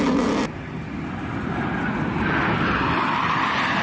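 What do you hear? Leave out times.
Jet engine noise from Blue Angels F/A-18 Super Hornets flying overhead.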